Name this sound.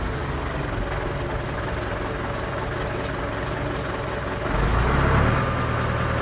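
tractor engine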